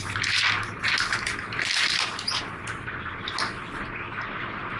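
Paper notebook pages being handled and turned over: a string of short rustles and crinkles, loudest about half a second and two seconds in.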